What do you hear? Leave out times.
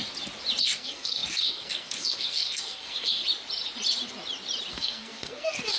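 Small birds chirping: many short, high chirps repeating and overlapping without a break, with a few faint clicks among them.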